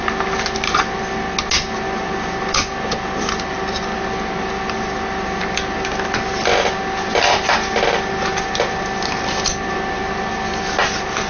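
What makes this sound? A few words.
cassette player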